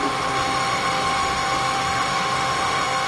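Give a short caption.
Tesvor R5 cordless wet-dry floor scrubber running its self-cleaning cycle in its charging base: the motor runs steadily with a high whine over an airy hiss.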